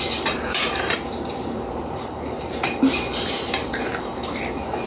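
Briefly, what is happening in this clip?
Metal forks and spoons clinking and scraping against plates during a meal: a scatter of separate sharp clinks.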